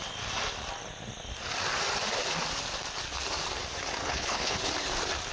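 Woven plastic sack rustling and crackling as it is handled and dragged over dry ground, with many short crackles, busier from about one and a half seconds in.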